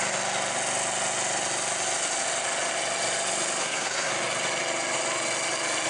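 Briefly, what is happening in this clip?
Massey Ferguson farm tractor's diesel engine running steadily under full load as it drags a weighted pulling sled.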